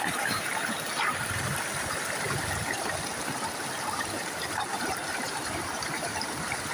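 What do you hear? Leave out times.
Creek water trickling over rocks, a steady hiss.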